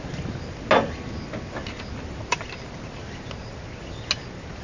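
A knock about a second in, then two sharp ticks, from a hand coffee grinder and its crank handle being handled. A steady high insect drone runs underneath.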